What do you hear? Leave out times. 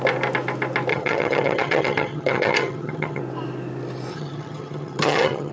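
Metal forks stirring and scraping saucy fried fish pieces in a nonstick skillet with a light sizzle, many quick clicks and scrapes against the pan.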